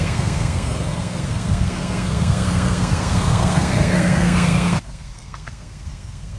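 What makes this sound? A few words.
vehicle engine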